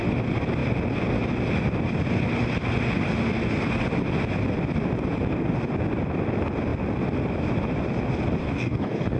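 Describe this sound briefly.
Loud, steady wind buffeting the microphone, with waves and water noise beneath it.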